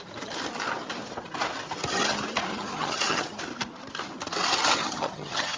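Shovels scraping and grating through a heap of concrete mix (cement, sand and gravel) being turned by hand on the ground, in irregular overlapping strokes.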